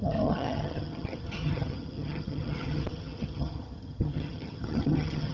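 Cardboard shipping box flaps being lifted and handled, with faint rustling and scraping, a sharp click about halfway through and a knock about a second later.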